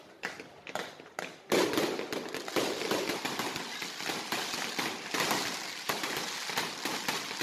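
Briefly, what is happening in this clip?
Fireworks display.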